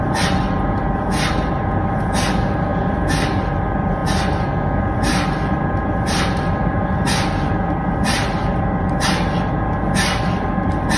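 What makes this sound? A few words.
breathing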